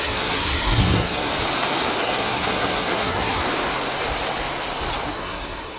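Steady hiss of sea surf washing on the shore, with wind buffeting the microphone in a brief gust about half a second in.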